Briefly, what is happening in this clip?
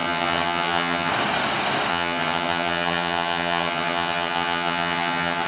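Fendt 720 Vario tractor's engine running steadily while it tips a trailer load of chopped maize at the silage clamp.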